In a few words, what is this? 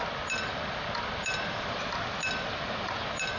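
crossing bell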